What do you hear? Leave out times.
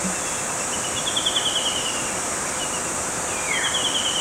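Forest ambience: a steady high drone of insects.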